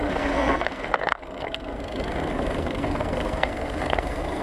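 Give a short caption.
Bicycle riding noise picked up by a handlebar-mounted action camera: a steady rumble of tyres rolling over tarmac and block paving, with frequent small rattles and knocks from the bike and camera mount.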